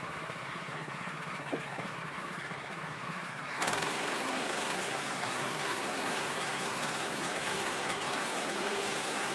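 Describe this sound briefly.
Chainsaw revving up and down over and over.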